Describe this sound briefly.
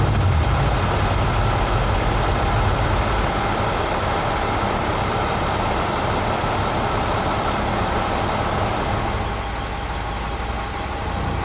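Ferrari 812 Superfast's V12 running at low revs as the car creeps along, its pitch rising and falling gently.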